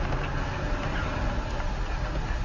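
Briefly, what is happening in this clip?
Car running on the road.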